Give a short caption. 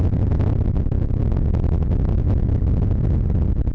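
Bell UH-1 Huey helicopter's rotor and gas-turbine engine heard from inside the cockpit, loud and steady, as the aircraft lifts off and climbs away.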